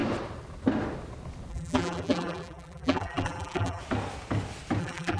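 A run of sharp knocks, each with a dull thud, sparse at first and then coming evenly about two and a half times a second from about halfway in.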